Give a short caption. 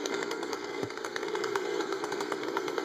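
Jonsered 2091 two-stroke chainsaw, 93 cc, ripping pine lengthwise in a mini mill.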